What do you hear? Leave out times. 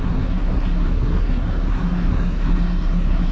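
Scania Topline lorry's HPI diesel engine running steadily under way, heard inside the cab with road noise.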